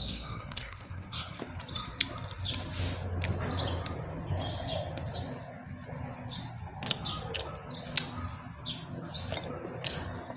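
Small birds chirping over and over, short high chirps several times a second, with sharp clicks scattered among them.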